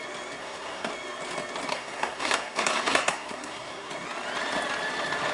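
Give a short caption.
KitchenAid electric hand mixer running steadily, its beaters creaming butter, sugar and orange zest in a glass bowl.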